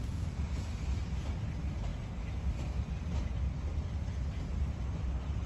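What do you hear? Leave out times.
A train passing on the rails: a steady heavy rumble.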